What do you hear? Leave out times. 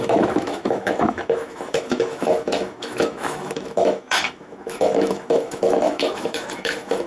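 Semolina and flour dough being kneaded by hand in a stainless steel bowl: many irregular short knocks and scrapes of dough and hand against the metal.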